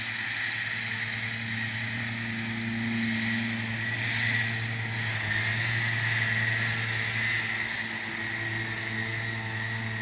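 McCormick MTX 135 tractor running under load while mowing grass with a disc mower: a steady engine hum with a steady high whine on top, loudest about halfway through as it passes close, then easing off.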